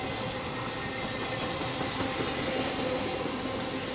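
Empty intermodal spine cars of a freight train rolling past: a steady, even rumble and clatter of steel wheels on the rails, with a faint ringing tone underneath.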